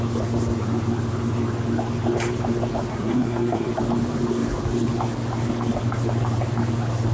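A felt whiteboard duster rubbing across a whiteboard, wiping off marker in faint, irregular strokes. A steady low hum from a running fan lies underneath.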